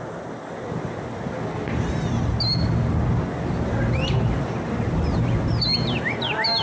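Birds calling: scattered short, high chirps and quick sliding notes, coming thicker about five and a half seconds in.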